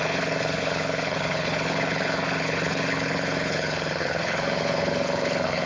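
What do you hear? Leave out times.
Isuzu 2AB1 two-cylinder marine diesel running on a test stand. It is held at raised revs.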